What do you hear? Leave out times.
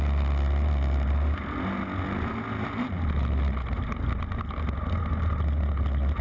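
Engine of an off-road vehicle driving hard on a dirt track, its revs rising and falling, with a heavy low rumble of wind on the microphone that dips out briefly a few times.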